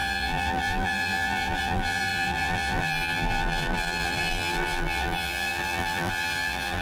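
Truck air horn sounding one long, steady blast, a chord of several high tones with a slight wobble in pitch.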